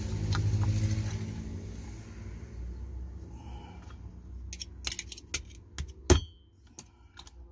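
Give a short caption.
Scattered metallic clicks and clinks of pliers on a steel snap ring and starter drive shaft as the springy ring is forced into its groove under the stop collar, with a few sharper snaps.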